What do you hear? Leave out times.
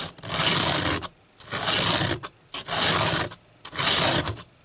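Rust being scraped off a steel knife blade with a hand-held pointed metal tool.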